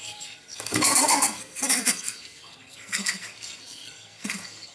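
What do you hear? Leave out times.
Short animal cries in four bursts.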